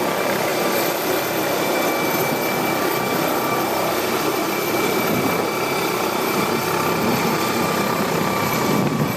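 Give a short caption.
Air ambulance helicopter running close by: a steady turbine whine over loud rotor and engine noise.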